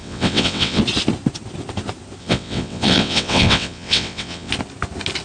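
Cellophane-wrapped cardboard product boxes being handled and moved: the plastic wrap crinkling and the boxes tapping, an irregular scatter of short clicks and crackles.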